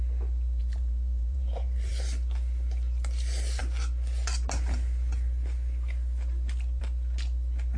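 Metal spoon scraping and clinking against a stainless steel bowl as bibimbap is scooped out and into the mouth, with the scraping busiest in the middle and one sharp clink about four seconds in. A steady low hum runs underneath.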